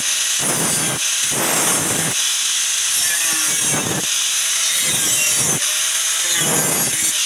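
Handheld angle grinder with a cut-off disc cutting through a square steel tube: a steady high whine and grinding hiss, with the cut biting harder in lower-pitched surges roughly once a second.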